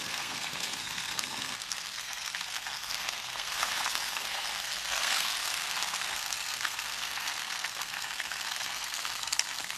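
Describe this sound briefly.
Cubes of thick deep-fried tofu (atsuage) sizzling in hot oil in a frying pan.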